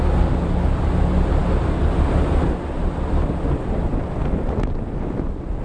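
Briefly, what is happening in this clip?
Wind rushing over the microphone on the open deck of the ferry Kitakyushu II, over the steady low hum of the ship's engines and the rush of the sea.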